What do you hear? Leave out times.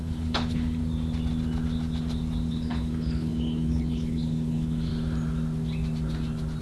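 Steady low room hum made of several even tones, with faint bird chirps in the background and a couple of soft clicks.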